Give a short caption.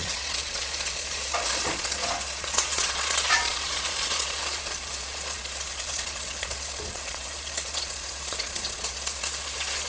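Egg-battered pollock fillets frying in oil in an electric pot: a steady sizzle, with a few faint clicks of chopsticks working in the pan.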